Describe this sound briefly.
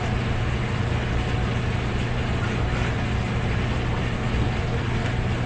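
Steady low hum over an even wash of outdoor background noise, unchanging throughout.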